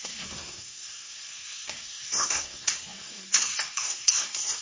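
Metal spatula scraping and stirring onions and masala paste around a metal kadhai, over a soft sizzle of frying on low flame. The scrapes come irregularly, more often in the second half.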